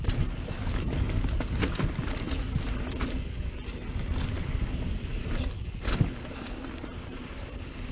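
Mountain bike riding fast down a dirt and rock singletrack: a steady low rumble from the tyres and rushing air, with frequent clicks and rattles from the bike jolting over bumps.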